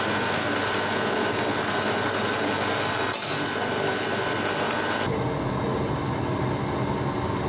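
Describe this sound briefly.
Continuous band sealer running with a steady mechanical hum as paper bags pass through.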